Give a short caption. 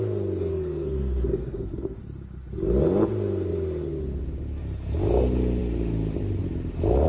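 Opel GT's turbocharged 2.0-litre four-cylinder engine, parked, revved again and again through an aftermarket quad-tip exhaust. Each blip rises in pitch and falls back to idle, about a dozen times.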